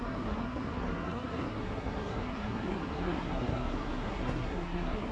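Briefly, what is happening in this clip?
Electric train in an underground station, a steady rumble with a faint whine that climbs steadily in pitch: the traction motors of a train accelerating away from the platform.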